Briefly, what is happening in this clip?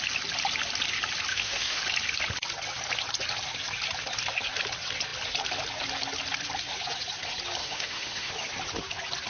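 Water spilling and trickling over the stone ledges of a small built waterfall into a pond, a steady splashing rush. Its sound shifts abruptly a couple of times, growing fuller and more even in the last part.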